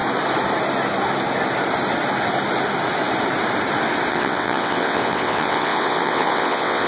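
Ocean surf breaking and washing up into the shallows, a steady rushing noise.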